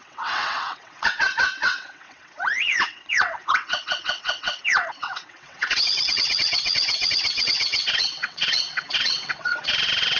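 Lyrebird singing a varied medley of calls, typical of its mimicry. A rough rasping note comes first, then rising-and-falling whistles and a long fast chattering trill in the middle, and near the end a quick series of sharp falling whistles.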